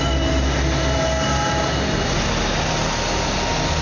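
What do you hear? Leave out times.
1100-hp NEXAT wide-span tractor working a field with a short disc harrow: a steady heavy low rumble with several steady whining tones above it.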